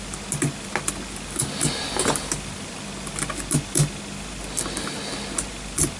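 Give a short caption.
Lock pick and tension wrench working the pins of a six-pin Yale pin-tumbler cylinder: irregular small metallic clicks and ticks from the pick and the pins.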